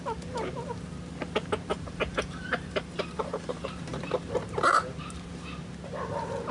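A flock of silkie chickens clucking, with many short clucks. One louder, sharp burst comes about four and a half seconds in.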